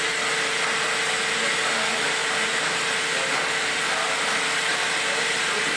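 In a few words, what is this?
vacuum forming machine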